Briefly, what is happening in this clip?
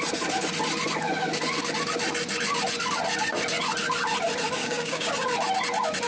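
Aerosol can of undercoating spraying with a steady hiss, broken by a few short pauses, with three sharp clicks along the way.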